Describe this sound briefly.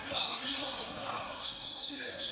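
A basketball bouncing on a gym's hardwood floor, echoing in the large hall.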